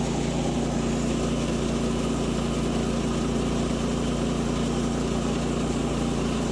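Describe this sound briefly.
Portable bandsaw sawmill running steadily under load, its engine holding an even note as the band blade cuts lengthwise through a cant.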